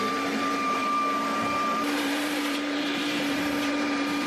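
Vacuum cleaner running steadily, a loud rushing noise with a motor whine; its pitch shifts slightly upward about halfway through.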